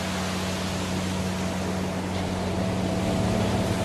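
Waterfall pouring into a pool: a steady, even rush of falling water, with a faint low steady hum beneath it.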